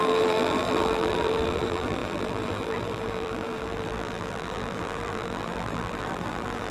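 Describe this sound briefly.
Low-floor electric tram (Alstom Citadis) passing close by, its electric drive whining in several steady tones, one of them rising slightly in pitch, over a rolling rumble.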